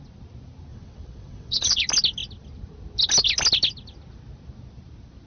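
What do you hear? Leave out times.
Yellow-fronted canary (Mozambique canary) singing.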